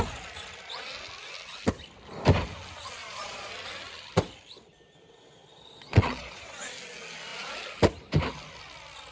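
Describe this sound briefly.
Brushless motor of an Arrma Granite 3S BLX RC monster truck whining, rising and falling in pitch as the truck speeds up and slows, over and over. Many sharp thumps and knocks are scattered throughout.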